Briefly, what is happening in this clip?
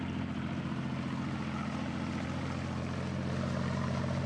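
Small passenger ferry boat's engine running steadily as the boat pulls away from the landing.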